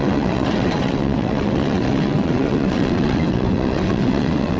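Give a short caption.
Freight train's hopper and coal cars rolling past at close range: a steady loud rumble with wheels clicking over the rail joints.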